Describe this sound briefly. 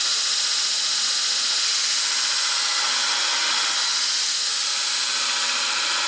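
Ameribrade Fastback 2x72 belt grinder running.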